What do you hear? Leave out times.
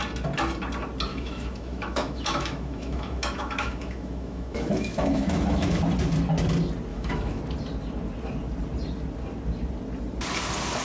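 Kitchen clatter: pots, pans and utensils knocking and clinking a dozen or so times.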